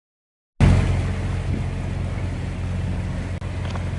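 A sailboat's inboard diesel engine running steadily while motoring on calm water: a low, even drone that cuts in suddenly about a second in, mixed with wash and air noise.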